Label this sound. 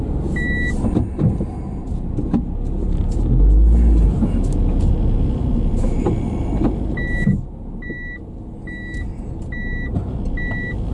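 reversing beeper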